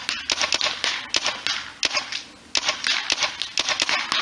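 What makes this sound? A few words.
paintball gun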